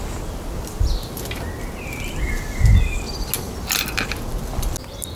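Light knocks and two sharp clicks as the fuel filler cap assembly is lifted out of a BMW K1100LT motorcycle's fuel tank.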